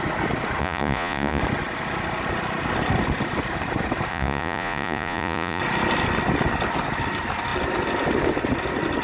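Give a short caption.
A small engine running steadily, with the hoofbeats of a single-footing horse on dry dirt heard over it.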